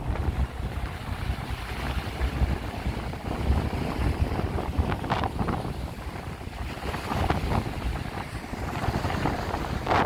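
Sea waves washing and breaking against shoreline rocks, with strong wind buffeting the microphone in a heavy low rumble; louder surges of splash about five and ten seconds in.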